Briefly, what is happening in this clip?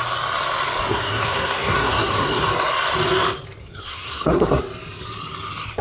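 Tap water running onto a nonstick wok in a stainless-steel sink as it is rinsed.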